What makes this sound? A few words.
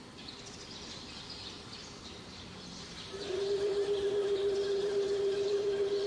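machine motor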